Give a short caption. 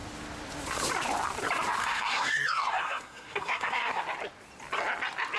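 Wolves squabbling over a deer carcass.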